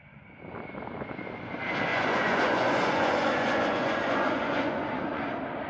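KLM Airbus A330-200's twin turbofan engines at takeoff thrust as the airliner lifts off and climbs past. The jet roar swells quickly over the first two seconds, holds, then begins to ease, with a thin high whine at first.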